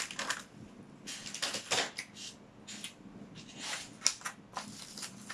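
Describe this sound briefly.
Crunchy bites and chewing of crisp roasted seaweed (nori), with short crackles and the crinkle of its plastic pack as it is handled, picked up close by the microphone.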